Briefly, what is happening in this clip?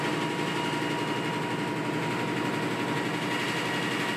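Multi-unit offset printing press running.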